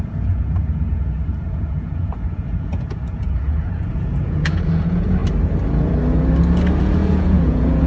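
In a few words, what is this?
car engine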